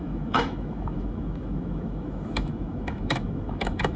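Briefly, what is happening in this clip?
Scattered sharp clicks and taps.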